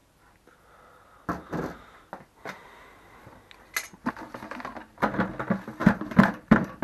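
Plastic buckets coated with wax residue being handled, with scattered knocks and scraping. Then comes a quick run of loud knocks, about three a second, as a bucket is banged.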